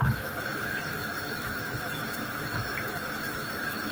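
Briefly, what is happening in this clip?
Water at a rolling boil in a stainless steel pot, a faint steady bubbling.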